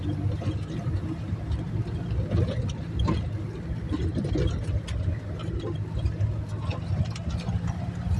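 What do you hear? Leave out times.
Jeep engine running with a steady low rumble, heard from inside the cab, with frequent knocks and rattles as it bumps over a rough, rocky dirt track.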